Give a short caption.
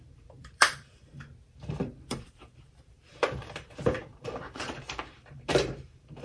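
Makeup cases and tools being handled and set down: scattered clicks and knocks.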